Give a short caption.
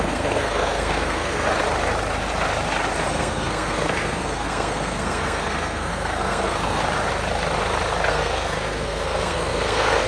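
A helicopter lifting off and departing.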